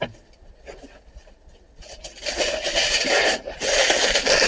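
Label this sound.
handling noise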